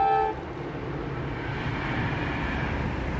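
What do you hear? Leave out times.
Passenger train approaching and passing on an electrified main line, its rumble building steadily.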